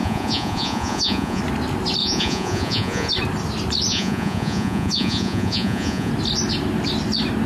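Small birds chirping: short, high, quickly falling notes, often in runs of two or three, repeating throughout, over a steady low background noise.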